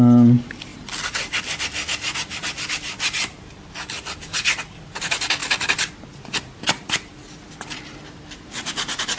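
Thin wooden wedges being hand-sanded with a small sheet of sandpaper to knock their edges off: quick back-and-forth rubbing strokes in several short bursts. A brief vocal sound comes just at the start.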